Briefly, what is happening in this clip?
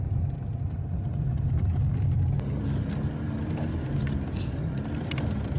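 Jeep Wrangler Rubicon 4xe driving over a rough dirt trail, heard from inside the cabin: a steady low rumble with scattered knocks and rattles as it goes over bumps.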